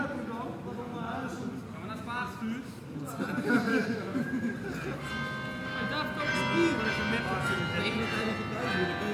Maastricht, Pays-Bas - The bells ringing hour
The bells of the Sint-Servaasbasiliek, the cathedral of Maastricht.
Maastricht, Netherlands, 20 October 2018